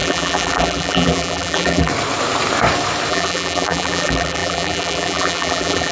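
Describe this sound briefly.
Chicken and vegetables sizzling in a nonstick pot while a wooden spoon stirs them, the spoon clacking against the pot now and then.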